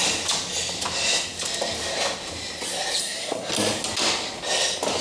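Interior door being worked open by hand: a string of knocks and clicks from the handle and door, with two sharper knocks about four seconds in.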